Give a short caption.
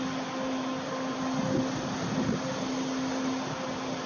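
Steady rush of ocean surf and wind, with faint low steady tones over it.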